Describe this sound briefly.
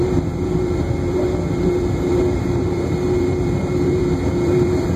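Cabin sound of a Boeing 717's rear-mounted Rolls-Royce BR715 turbofan engines running as the jet taxis.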